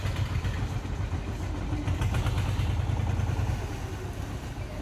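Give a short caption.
Wooden fishing boat's inboard engine running as the boat pulls away from the riverbank, a steady low throb that swells and eases a few times.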